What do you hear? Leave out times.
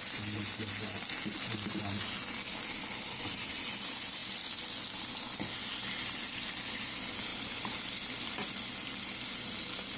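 Pieces of chicken frying in hot oil in a skillet: a steady high sizzling hiss with scattered small pops and crackles.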